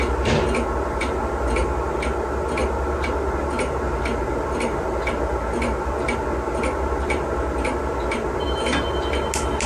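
German Jauch mechanical pendulum wall clock ticking faintly and evenly, about two ticks a second, with a couple of louder clicks near the end.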